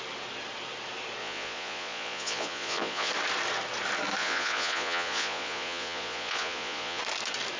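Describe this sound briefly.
Hands handling an orchid plant, a clear plastic pot and coconut husk chips: intermittent rustling, crinkling and light clicks.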